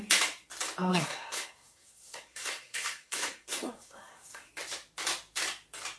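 A deck of oracle cards being shuffled overhand, a run of short soft flicks and slaps about three a second.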